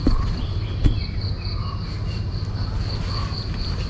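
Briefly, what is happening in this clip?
Insects chirping in a steady, evenly pulsed high trill, with faint bird chirps and a few soft clicks.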